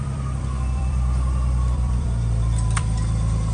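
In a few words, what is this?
engine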